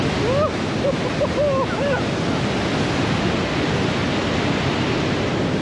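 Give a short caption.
Mountain torrent rushing, a loud, steady wash of white water.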